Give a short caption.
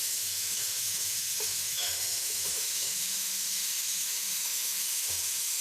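Mutton pieces and onions sizzling and frying in hot oil in a metal pot, stirred with a slotted metal spatula. The steady sizzle is broken by occasional scrapes and clicks of the spatula against the pot.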